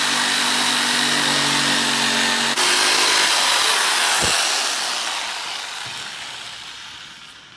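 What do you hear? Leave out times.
Electric jigsaw with a narrow, fine scroll blade cutting curves through marine plywood.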